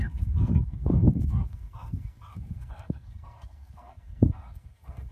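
A wet chocolate Labrador retriever, just out of the water with a duck in its mouth, breathing hard in short rhythmic huffs, about two a second, after a retrieve. Wind rumbles on the microphone for the first second or so, and two sharp knocks come in the second half.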